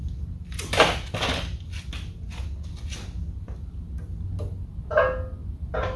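Metal front bumper knocking and clicking against the vehicle's frame mounts as it is lifted and hung in place. The loudest knock comes about a second in, and two short ringing scrapes follow near the end.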